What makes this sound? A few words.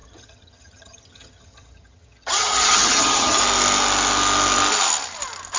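electric knife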